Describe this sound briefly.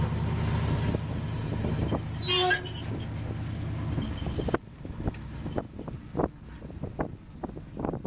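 The 1967 Chevrolet C50 grain truck's gasoline engine idling steadily.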